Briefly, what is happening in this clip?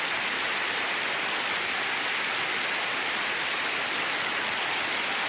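Theatre audience applauding.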